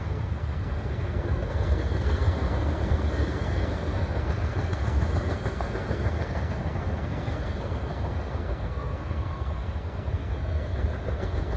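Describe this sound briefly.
A CN freight train's cars rolling steadily past close by: the continuous noise of steel wheels on rail from a long string of tank cars, autoracks, boxcars and hoppers.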